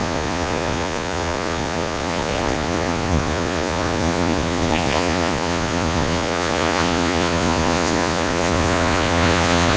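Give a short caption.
Steady rushing water, like a stream.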